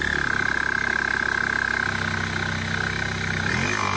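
DeWalt cordless jigsaw cutting through 2-inch-thick cherry: the motor running with a steady whine and the blade giving a rapid reciprocating rattle, going through the hardwood without strain. The motor's tone shifts near the end.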